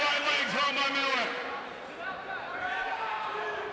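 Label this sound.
man's voice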